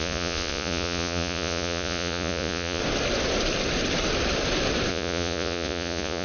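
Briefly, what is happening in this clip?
Sea surf washing and breaking over shoreline rocks, a steady rush of water, with wind buffeting the microphone.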